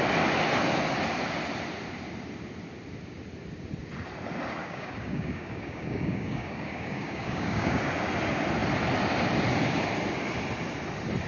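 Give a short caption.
Ocean surf breaking on the beach and washing up the sand, a steady rush that swells and eases as each wave comes in.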